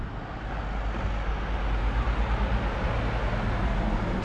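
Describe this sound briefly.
Cars driving past close by on a street.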